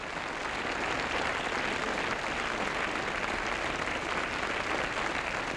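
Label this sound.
audience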